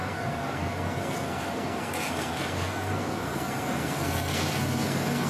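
Steady hum of street traffic, with a faint steady whine and a couple of brief light clatters.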